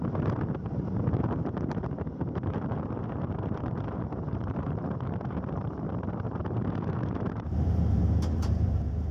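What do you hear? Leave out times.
Wind buffeting the microphone from the side window of a moving diesel locomotive, over the locomotive's running noise.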